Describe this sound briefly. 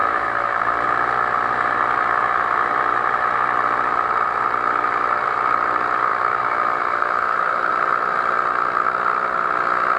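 Powered paraglider's paramotor engine and propeller running steadily in flight.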